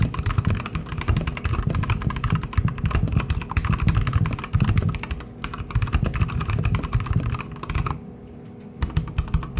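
Rapid typing on a Keychron K2 mechanical keyboard with Gateron switches: a dense run of keystroke clacks that stops briefly about eight seconds in, then picks up again.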